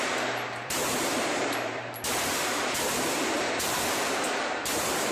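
Handguns firing a string of shots in an indoor range, several loud reports about a second apart, each ringing on with a long echo that runs into the next.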